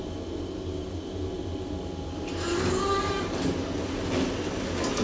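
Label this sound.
elevator door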